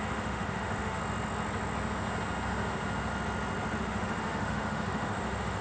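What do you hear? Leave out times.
Heavy diesel engine of a tractor-trailer idling, a steady low hum with no change in speed.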